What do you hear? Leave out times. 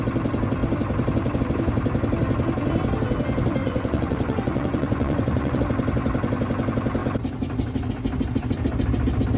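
Motorboat engine running steadily with a fast, even beat.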